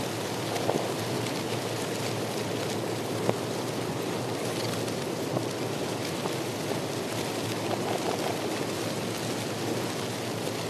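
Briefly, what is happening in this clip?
Steady rustling hiss of a walk along a dry pine-forest trail.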